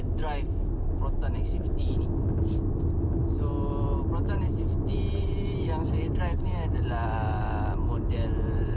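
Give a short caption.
A man talking on and off in Malay inside a moving car, over the steady low rumble of engine and road noise in the cabin.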